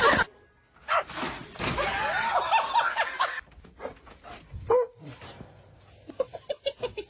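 A dog making short, quick yips in a run near the end, after a loud burst at the start that cuts off abruptly.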